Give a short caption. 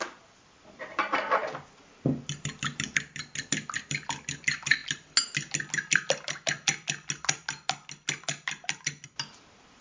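A metal fork beating a raw egg in a ceramic bowl, clinking against the bowl in rapid, even strokes.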